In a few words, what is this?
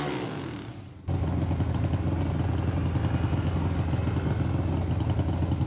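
motorcycle engine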